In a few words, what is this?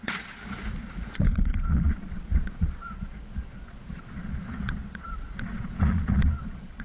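goose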